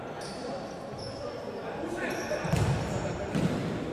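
Live futsal play in a sports hall: shoes squeaking on the court floor, voices of players and spectators, and a couple of heavy ball thuds near the end, all with hall echo.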